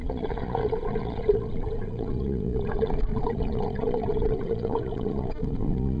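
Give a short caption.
Pool water heard from under the surface as a swimmer moves through it: a steady, dull, muffled sloshing and rumbling with no sharp highs.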